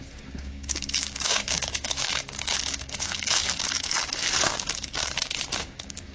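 Foil wrapper of a Donruss Series II baseball card pack crinkling and tearing as it is ripped open by hand and the cards are pulled out. It starts about half a second in and dies down about five and a half seconds in.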